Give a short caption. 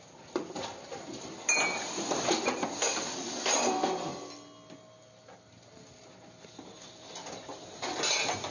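Loose objects sliding and clattering across a ship's cabin floor as the ship rolls in heavy seas.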